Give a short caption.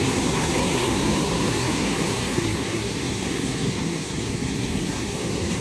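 Sea waves breaking on a sandy beach in rough surf: a steady, loud rush of surf noise that swells and eases gently as successive waves crash and wash up the shore.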